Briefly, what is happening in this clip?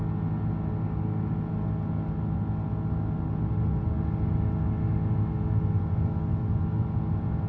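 Cabin noise inside an Airbus A330-300 with Rolls-Royce Trent 700 engines at takeoff thrust.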